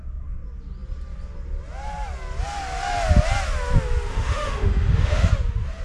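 FPV racing drone's motors and propellers whining, the pitch wavering up and down with the throttle; the whine comes in about one and a half seconds in. A low wind rumble on the microphone runs underneath.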